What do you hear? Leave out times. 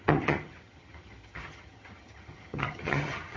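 Convertible armchair being pulled open and its fold-out tabletop swung up into a dining table.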